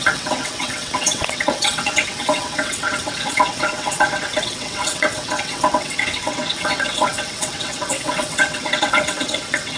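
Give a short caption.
Thin stream of water running from a bathroom faucet and splashing into a sink, with a dense, irregular patter of small drips and splashes.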